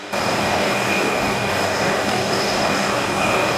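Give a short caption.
Helicopter flying off with a slung load.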